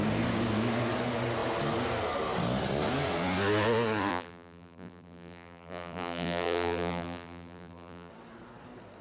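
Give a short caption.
Several 500cc two-stroke motocross bikes riding past one after another, engines revving hard, pitch rising and falling as they accelerate and shift, with brief lulls between bikes.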